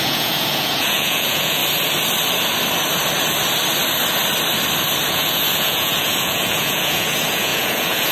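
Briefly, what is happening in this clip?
Boeing 737 airliner's jet engines running at idle, a steady rushing noise.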